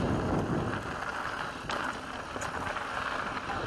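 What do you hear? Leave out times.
Mountain bike rolling along dirt singletrack, tyres on dirt and loose gravel with small clicks and rattles from the bike over bumps, mixed with wind rushing over the microphone.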